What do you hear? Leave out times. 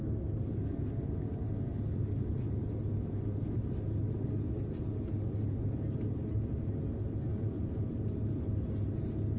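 Steady engine and airflow noise inside an airliner cabin on final approach with the landing gear down: a deep, even hum with a slightly wavering higher tone over it.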